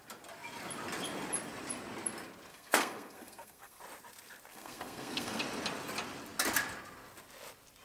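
Corrugated steel barn door sliding on homemade rollers made from old motor pulleys. It rumbles open and stops with a loud bang about two and a half seconds in, then rumbles shut and ends with a second bang near the end.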